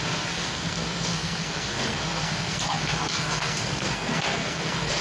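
A few light knocks and clicks from hands working on the opened TV's chassis and boards, over a steady low hum and hiss.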